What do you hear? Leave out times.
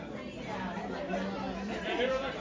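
Restaurant dining-room chatter: several voices talking at once at nearby tables.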